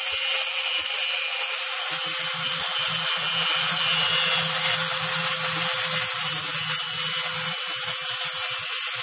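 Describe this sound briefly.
Electric angle grinder grinding burrs off the freshly cut edge of a steel yard-tractor rim, a steady whine with metal rasping against the disc.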